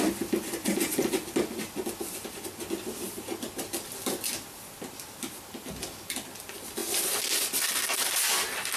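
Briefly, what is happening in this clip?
Gift wrapping paper being picked at and pulled off a long boxed present: crinkling and rustling with many small crackles.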